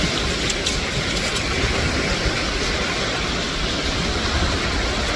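Wind buffeting the microphone over the steady wash of surf breaking on a rocky shore, with a couple of faint clicks about half a second in.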